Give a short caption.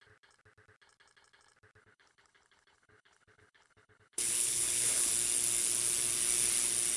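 Central Machinery ultrasonic cleaner running a cleaning cycle on reel parts in solution.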